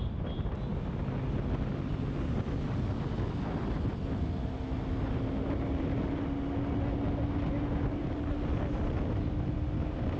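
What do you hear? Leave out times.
KTM Duke 125 single-cylinder engine running at cruising speed on the road, its note edging slowly higher, under heavy wind buffeting on the microphone.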